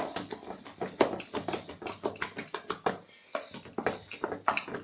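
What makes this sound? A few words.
spoon stirring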